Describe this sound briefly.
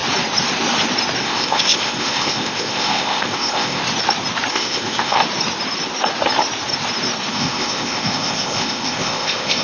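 Outdoor ambience: a steady, high-pitched chirring of insects, with short bird calls several times over it.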